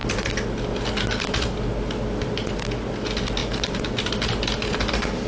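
Computer keyboard keys clicking in short, irregular taps as a username and password are typed in.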